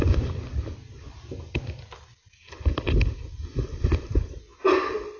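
Microphone handling noise: low rumbling thumps and knocks in several clusters, with a few sharper clicks, as the sound setup is adjusted.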